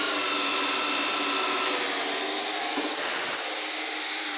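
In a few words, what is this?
lathe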